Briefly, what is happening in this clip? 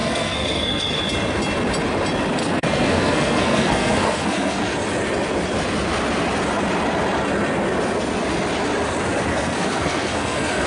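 Freight train cars rolling past close by: a steady, loud rumble of wheels on rail with clicking over the rail joints.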